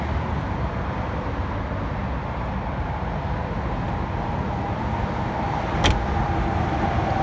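Steady low background rumble, then a single sharp thump about two-thirds of the way through as the trunk lid of a 2018 Toyota Camry XSE is shut.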